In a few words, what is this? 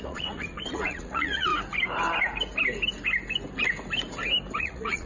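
bulbul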